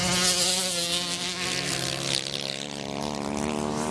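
Racing motorcycle engines on an ice track, several at once, a steady buzz with small shifts in pitch as the riders work the throttle.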